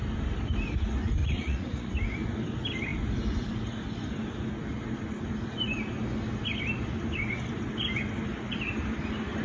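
Small birds chirping: a series of short high notes, about one every half second, pausing for a few seconds midway, over a steady low rumble. A few low thumps about half a second in are the loudest sounds.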